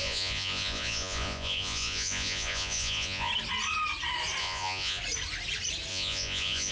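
A roomful of caged small birds, budgerigars among them, chirping and chattering all at once in a dense, continuous twitter, with a few lower calls about halfway through.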